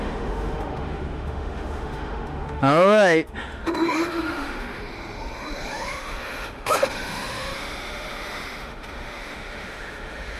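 Brushless electric motor of a Losi LST 3XL-E 1/8-scale monster truck whining and rising in pitch as the truck accelerates away, about four to six seconds in. A short, loud voice about three seconds in, a sharp click near seven seconds, and wind rumbling on the microphone throughout.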